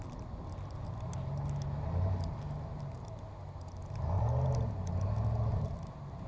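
Pickup truck engine running as it tows through snow, with a louder swell about four seconds in.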